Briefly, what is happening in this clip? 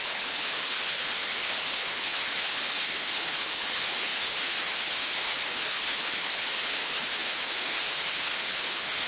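Steady loud hiss of static with no other sound. It is even and unchanging, brightest at the top end.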